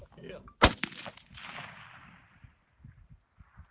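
A rifle shot about a second in, very loud and sharp, followed by fainter cracks and a rolling echo that dies away over the next second or two.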